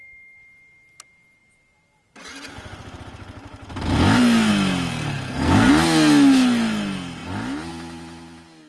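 Yamaha R15S single-cylinder engine starting and idling briefly, then revved in neutral: two big blips and a smaller third one, each climbing in pitch and falling back, before the engine sound dies away near the end.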